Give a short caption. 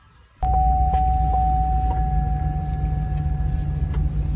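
Car or truck driving, heard from inside the cab.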